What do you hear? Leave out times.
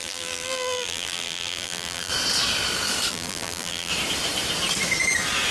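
Forest ambience.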